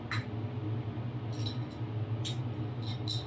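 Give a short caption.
Scattered light metallic clicks and clinks, a dozen or so at irregular intervals, as a steel pipe clamp is handled and fitted onto a well pipe. A steady low hum runs underneath.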